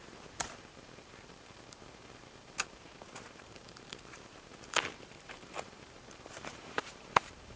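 Branches and twigs cracking and snapping as a pile of cut branches is handled, with about six sharp snaps at irregular intervals, the loudest near the end.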